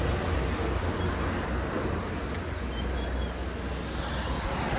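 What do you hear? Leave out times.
Road traffic on the street beside a bike path.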